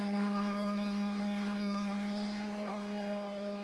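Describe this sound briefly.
A few knocks.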